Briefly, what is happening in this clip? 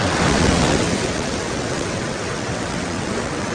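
Sea waves breaking on a beach.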